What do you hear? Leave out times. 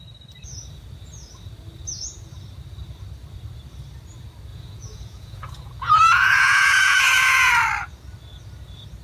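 Red junglefowl crowing.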